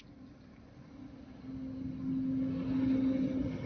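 A motor vehicle driving past, its engine hum and tyre noise swelling from about one and a half seconds in to a peak near the end.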